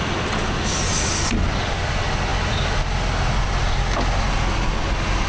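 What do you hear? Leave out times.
Steady low rumble of the Range Rover Sport Supercharged's 4.2-litre supercharged V8 idling, heard from inside the cabin, with a brief hiss and a few light clicks.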